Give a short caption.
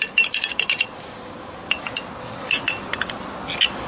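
Metal utensil scraping and clinking inside a tin can of tomato paste as the paste is dug out.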